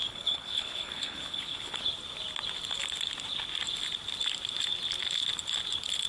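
A steady, high insect trill runs throughout. From about two and a half seconds in come many small clicks and crackles as hands handle and open a leather belt pouch among plastic-bagged gear.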